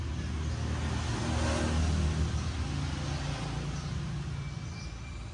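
A motor vehicle's engine passing by, swelling to its loudest about two seconds in and then fading away.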